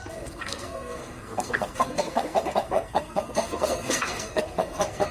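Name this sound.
rooster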